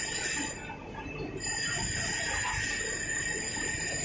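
Steady industrial machinery noise with a high, steady whine on top. The whine and the overall noise dip for about a second near the start, then return.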